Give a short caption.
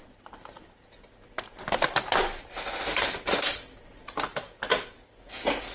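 Stiff clear plastic packaging and plastic accessory bags crackling and crinkling as they are handled during an unboxing, in irregular runs of rapid clicks.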